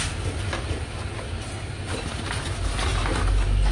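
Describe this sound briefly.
Stiff moi moi leaves rustling and crackling as they are folded into a cone by hand.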